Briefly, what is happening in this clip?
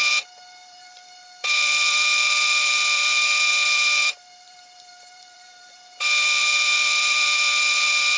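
Sandpaper pressed against an acrylic pen blank spinning on a Delta benchtop lathe gives a loud, steady hissing whine. It comes in four spells.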